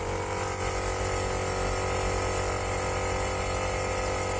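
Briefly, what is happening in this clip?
Shrink-wrap packaging machine (L-type film cutter-sealer) running: a steady mechanical hum with several held tones and a high whine.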